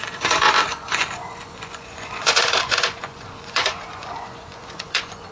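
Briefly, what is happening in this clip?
Scattered light metallic clinks and clicks, a dozen or so spread unevenly.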